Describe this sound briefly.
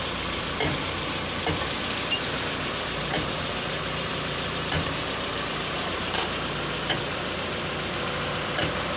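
Nissan D21 pickup's engine running at idle as the truck creeps slowly along on its newly replaced rear brake shoes during a brake test.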